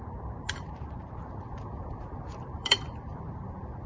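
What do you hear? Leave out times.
Light, scattered clinks of metal cutlery against dishes and glass, about a dozen short ticks.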